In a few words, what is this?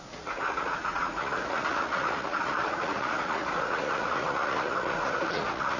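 lottery ball drum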